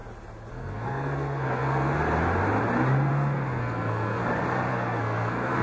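Chevrolet Niva's four-cylinder engine idling low, then revved hard about half a second in and held under load with two further swells in pitch, dropping back near the end. This is the sound of the bellied-out SUV straining to drive out of a deep rut.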